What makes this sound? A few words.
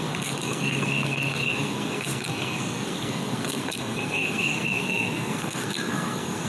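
outdoor ambience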